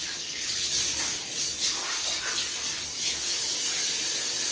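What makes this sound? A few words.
hiss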